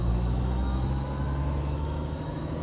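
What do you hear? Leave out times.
A vintage car's engine running as it drives, heard from inside the cabin.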